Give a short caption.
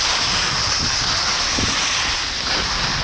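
Wind buffeting the microphone of a camera carried by a moving skier, with the continuous hiss of skis sliding over packed snow that swells and fades with the turns.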